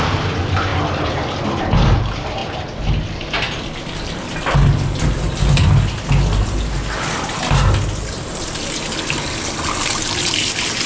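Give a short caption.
Water running steadily, with several sharp knocks and clatters now and then.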